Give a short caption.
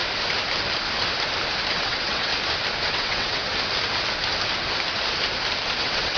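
Rows of shuttle power looms running together, their many overlapping strokes merging into a dense, steady clatter that stays even throughout.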